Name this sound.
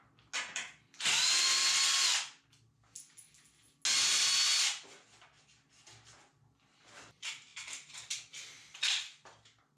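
drill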